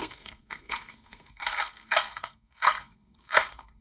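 Plastic Tic Tac box being tapped and shaken over an open hand to dispense mints, the mints rattling inside in about seven short bursts, roughly one every two-thirds of a second.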